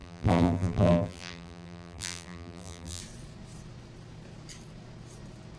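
Objects being handled on a craft table: two sharp knocks less than a second apart, the second louder, followed by a few faint rustles of plastic packaging.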